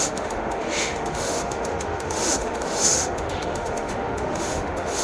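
Steady rush of river current, with a few faint clicks and scrapes over it.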